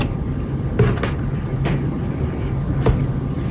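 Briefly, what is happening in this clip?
Plastic squeeze bottles dispensing liquid onto a coin: about seven scattered soft clicks and taps.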